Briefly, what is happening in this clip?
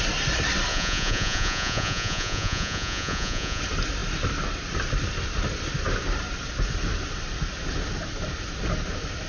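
Steam train running on the rails.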